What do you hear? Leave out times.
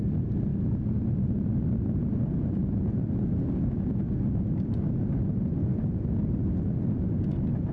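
Cabin noise of an Airbus A330-300 on its landing rollout: a loud, steady rumble from the engines and the wheels on the runway, with light rattles from the cabin.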